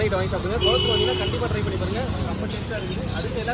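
Men talking over a steady rumble of road traffic, with a short steady beep a little after half a second in.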